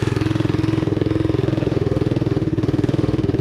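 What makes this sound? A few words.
mini bike engine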